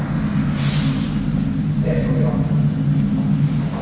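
1962 KONE elevator, modernized by WPM, running with a steady low hum. A brief hiss comes about a second in.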